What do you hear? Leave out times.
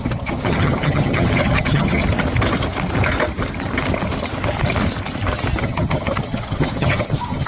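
Footsteps and mountain-bike tyres and frames clattering over a rough stone trail: a steady run of irregular knocks, crunches and rattles. A steady high insect drone runs underneath.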